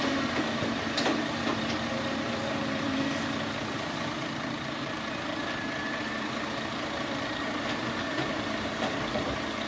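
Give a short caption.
Cat 323D tracked excavator's six-cylinder diesel running steadily under load while it digs, with a few sharp knocks of the bucket and steel.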